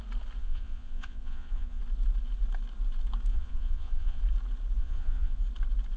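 Mountain bike rolling fast down rocky dirt singletrack: a steady rumble of wind on the microphone, with tyres crunching over loose gravel and scattered sharp clicks and rattles from stones and the bike.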